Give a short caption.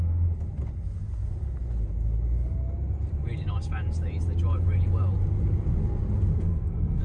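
Cabin noise of a Citroen Dispatch 1.6 BlueHDi diesel van on the move, a steady low engine and road rumble.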